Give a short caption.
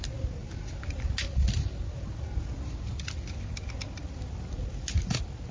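Hands handling the stripped end of a coaxial cable.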